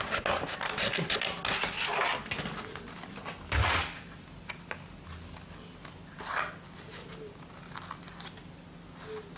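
Scissors snipping through folded white chart paper: a quick run of cuts in the first few seconds, then a brief louder scrape about four seconds in, and sparser snips after.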